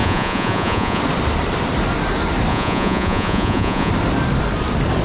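Steady rush of ocean surf breaking and washing over the rocks below, with wind rumbling on the microphone.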